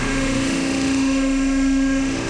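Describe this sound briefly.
Tanker ship's machinery running: a loud, steady drone with a strong constant hum that does not change.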